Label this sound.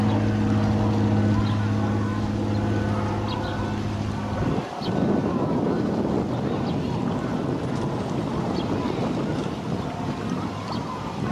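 motor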